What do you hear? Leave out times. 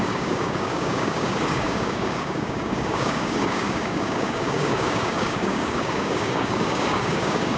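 Water rushing and splashing along a sailing yacht's hull as it moves through the sea, with wind buffeting the microphone.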